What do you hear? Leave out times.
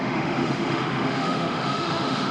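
Pair of ALCo diesel locomotives running, their engines growing louder as they approach.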